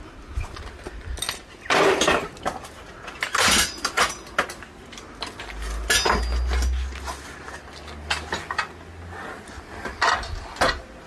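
Wooden boards knocking and clattering as they are handled and set down on a sliding mitre saw's bed: a handful of separate sharp knocks, with no saw motor running.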